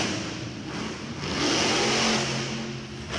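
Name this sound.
monster truck engine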